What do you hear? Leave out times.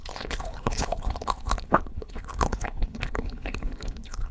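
Close-miked eating sounds of soft, cream-layered crepe cake being chewed: a dense, irregular run of mouth clicks and smacks.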